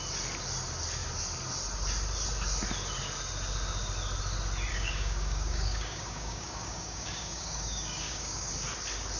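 Insects chirring steadily in a high, finely pulsing hiss, with a few faint chirps. A low rumble runs under it and drops away about five and a half seconds in.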